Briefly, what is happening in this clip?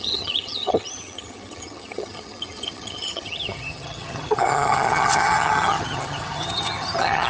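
Outdoor farmyard ambience.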